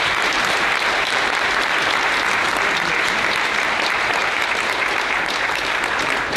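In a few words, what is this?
applause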